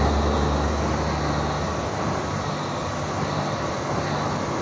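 Pressure washer jet rinsing an alloy wheel and tyre: a steady spray hiss over the washer's running motor.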